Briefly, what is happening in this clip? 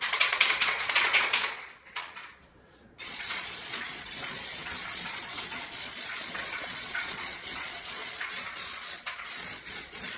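Aerosol spray can of Kilz oil-based primer spraying with a steady hiss.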